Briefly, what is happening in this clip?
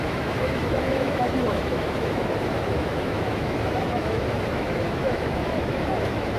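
Floodwater rushing steadily across a road and spilling over its edge, with many people talking indistinctly in the background.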